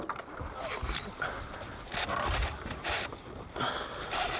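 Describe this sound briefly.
Irregular knocks, clatters and scrapes of fishing gear being handled in an aluminium boat: a rod, reel and landing net bumping the hull and deck.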